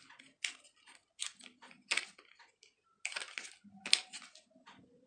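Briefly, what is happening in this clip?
Paper wrap being peeled and handled off an Apple 20 W USB-C power adapter, in a string of short, irregular scrapes and clicks.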